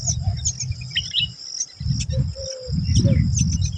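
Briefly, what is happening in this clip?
Steady high-pitched insect trill running throughout, with scattered bird chirps and short calls over it. Bursts of low rumbling noise come and go through the first two-thirds.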